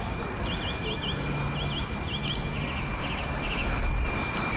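Outdoor dawn ambience: a steady high insect trill with a bird's short chirps repeating in pairs, then a few quick stuttered notes.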